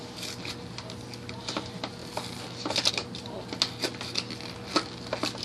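Stiff clear plastic blister packaging of an action figure being cut and pried open, crackling with irregular sharp snaps and clicks over a steady low hum.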